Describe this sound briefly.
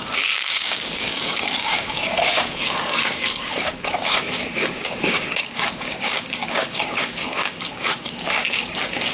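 A person chewing crispy deep-fried breaded pork cutlet (tonkatsu) close to the microphone: irregular crunching and crackling of the breading between the teeth throughout.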